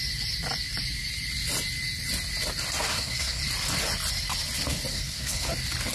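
Steady chorus of insects at a high pitch, with a few scattered light crunches and snaps of footsteps on dry leaf litter and twigs.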